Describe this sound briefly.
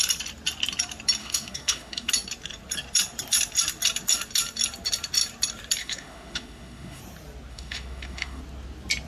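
Large swivel bench vise being worked by hand.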